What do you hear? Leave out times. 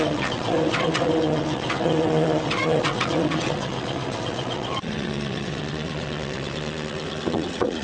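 A crane truck's engine running steadily as the truck is moved.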